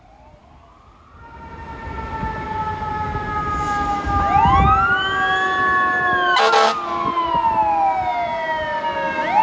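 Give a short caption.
Fire apparatus sirens.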